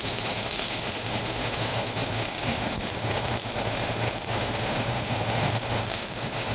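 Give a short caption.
Sliced garlic sizzling steadily in hot oil, with a few scattered small pops.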